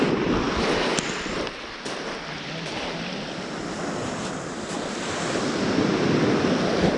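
Sea waves washing in, swelling near the start and again toward the end.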